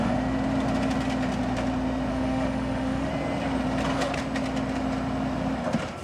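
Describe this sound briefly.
Automated side-loader garbage trucks dumping curbside carts: a series of sharp knocks and bangs as the carts are slammed against the hopper, with the diesel engine revving up to drive the hydraulic lift arm.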